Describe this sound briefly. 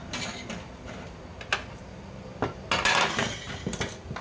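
Scattered clicks, knocks and metallic clattering as circuit boards and metal parts are handled and set down on a wooden workbench.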